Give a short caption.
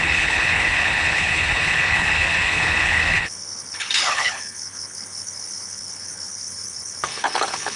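A small electric pump motor whirs steadily, with a thin high whine, while fuel runs into the miniature tanker.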